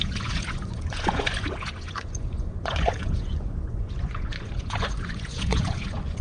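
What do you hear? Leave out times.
Water lapping and slapping against the hull of a small boat on choppy sea, with wind rumbling on the microphone.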